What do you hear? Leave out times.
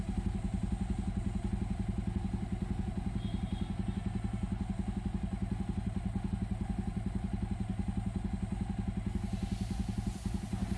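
Jawa 42 Bobber's single-cylinder engine idling steadily through its exhaust, a loud, even, rapid pulse.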